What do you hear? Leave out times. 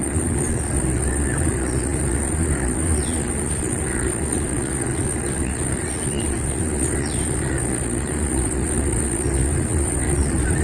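Riverside outdoor ambience: a steady high-pitched insect drone with scattered short bird calls over a low, even rushing noise.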